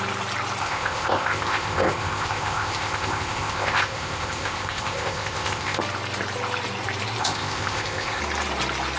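A pan of broth with rice and vegetables simmering, while a wooden spoon stirs it and knocks against the pan a few times. Low background tones change pitch every second or two.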